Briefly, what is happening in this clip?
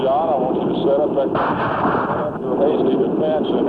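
Old field-recorded battle noise: a steady din of gunfire and rumble with many sharp cracks, under a muffled, wavering voice.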